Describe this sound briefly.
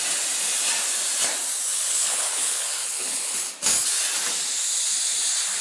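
Hypertherm Powermax45 plasma torch on a CNC table cutting steel plate.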